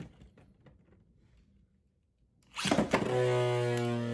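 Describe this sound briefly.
Beyblade X spinning tops in a plastic stadium: a whir with frequent sharp clacks as the tops collide.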